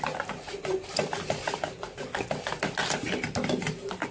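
Wire whisk beating wheat-flour dosa batter in a plastic bowl: a quick, uneven run of light clicks and taps as the wires strike the bowl and churn the wet batter.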